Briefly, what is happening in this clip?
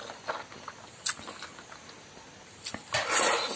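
A person eating rice and fried chicken intestine with pork fat by hand: chewing and mouth noises that come in short, scattered bursts, with small clicks and quiet stretches in between.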